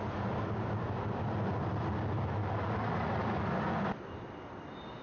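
Low rumbling vehicle noise that grows louder over several seconds, then cuts off abruptly about four seconds in. Quieter outdoor noise follows, with a faint thin high squeal.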